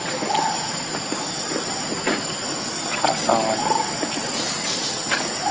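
Steady high-pitched drone of insects such as crickets, with a few short squeaky calls about half a second in, around three and a half seconds in and near the end.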